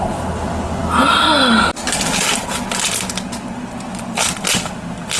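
A brief pitched sound about a second in, then a thin plastic snack bag being handled and crinkling in short irregular crackles.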